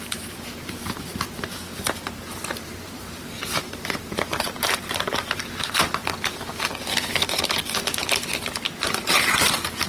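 Paper envelope being handled and opened by hand: crinkling and rustling of paper, sparse at first and much busier from about three and a half seconds in.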